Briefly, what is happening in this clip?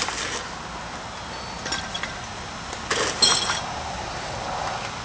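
Metal clinking and scraping as new brake pads and a tool are worked into a front brake caliper bracket.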